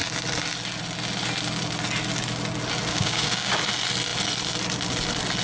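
Blistered shishito peppers sizzling with light crackles in a nonstick frying pan just taken off the heat, over a steady low hum.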